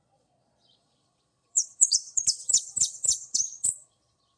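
Caged jilguero riojano (a yellow finch) singing one quick, loud phrase of about eight sharp, high notes, starting nearly two seconds in and lasting about two seconds.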